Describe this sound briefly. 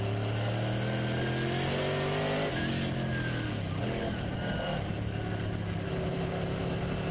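Late model stock car's V8 engine heard from inside the cockpit at racing speed, its pitch rising and falling repeatedly with the throttle through the turns.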